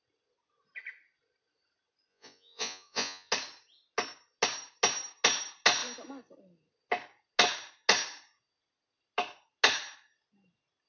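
Hammer driving nails into the wooden poles of a hut's roof-ridge frame: about a dozen sharp, ringing blows in short runs of two to four, with pauses between the runs.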